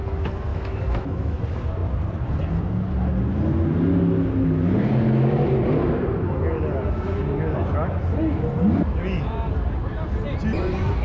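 Busy fairground ambience: a steady low machine rumble under voices talking, loudest in the middle.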